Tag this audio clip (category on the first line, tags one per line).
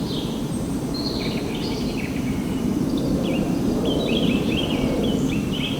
Soundscapes > Nature
data-to-sound
phenological-recording
natural-soundscape
soundscape
field-recording
raspberry-pi
weather-data
Dendrophone
sound-installation
nature
artistic-intervention
modified-soundscape
alice-holt-forest